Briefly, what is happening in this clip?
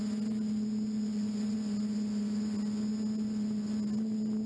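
Electric motors and propellers of an FPV model aircraft, heard from its onboard camera: a loud, steady hum holding one pitch throughout.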